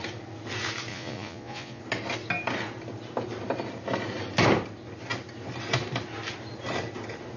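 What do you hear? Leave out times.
Steel parts of a homemade angle-bar bender clinking and knocking against each other as they are handled and worked.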